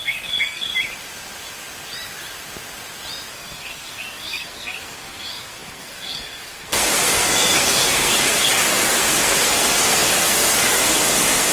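A small songbird singing short, repeated chirping phrases over a quiet background. About six and a half seconds in, this cuts suddenly to the loud, steady rush of a waterfall.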